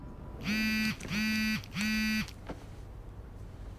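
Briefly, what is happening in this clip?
A mobile phone ringing in short buzzing rings.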